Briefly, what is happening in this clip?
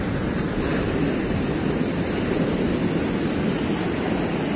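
Sea surf washing up a shingle beach.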